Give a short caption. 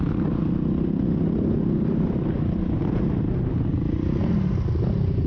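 Dirt bike engine running under way, its pitch rising and falling with the throttle, over a heavy low rumble of wind on a helmet-mounted camera's microphone.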